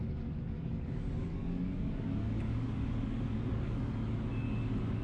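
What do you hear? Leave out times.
Farm machinery diesel engines running at a maize harvest.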